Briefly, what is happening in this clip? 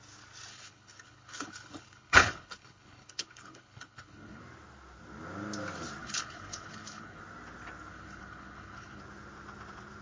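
Clatter and rustling inside a rally car's cabin.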